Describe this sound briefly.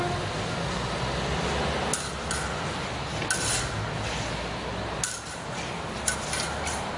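Practice rapiers and daggers clashing in two flurries of sharp clicks and clinks, with a quiet gap between them while the fencers stand apart.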